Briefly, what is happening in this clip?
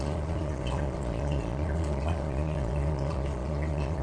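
Aquarium aeration: bubbles from air stones rising and bursting at the water surface in a constant, irregular patter of small drips, over a steady low pump hum.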